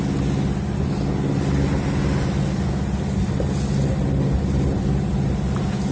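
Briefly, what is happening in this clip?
A sailing yacht's engine running at a steady speed: a low, even drone.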